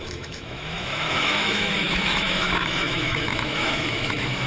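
Pickup truck engine revving up over about a second, then held at high revs as the truck strains on a steep dirt climb, with a few sharp knocks in the middle.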